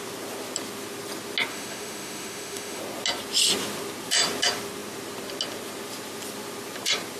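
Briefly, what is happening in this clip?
Wooden knitting needles clicking together as stitches are knitted.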